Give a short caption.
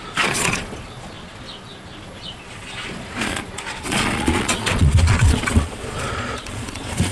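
Wooden rabbit hutches with wire-mesh fronts knocking, clicking and creaking as they are handled, in irregular bursts.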